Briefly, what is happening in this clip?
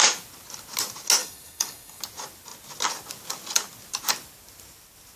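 Irregular sharp plastic clicks and taps on a rubber-band loom as rubber bands are hooked onto its clear plastic pegs.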